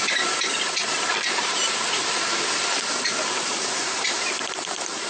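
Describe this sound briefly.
Rustling and crinkling of a collapsible ice-bath tub's fabric as it is unfolded and pulled upright, with scattered light clicks and taps from handling its parts.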